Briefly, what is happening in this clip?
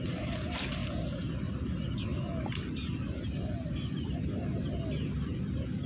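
Outdoor animal chorus.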